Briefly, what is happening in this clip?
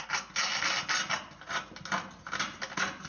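Metal cable clamp and its locknut being threaded on by hand into an electric range's sheet-metal bracket: irregular sharp metallic clicks, rattles and scrapes.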